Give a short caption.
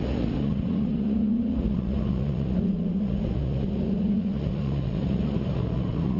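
Chevrolet C5 Corvette Z06's LS6 V8 engine under hard acceleration on an autocross run. The revs climb and fall back repeatedly between bursts of throttle and lifts for corners.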